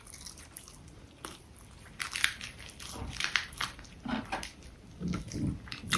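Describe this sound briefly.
Close-up eating sounds: chewing and biting with many small crisp crunches, as chicken adobo with rice is eaten wrapped in fresh lettuce leaves.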